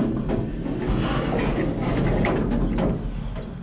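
Otis Otilec hydraulic elevator's sliding car doors moving: a steady rumble with several sharp clicks and knocks.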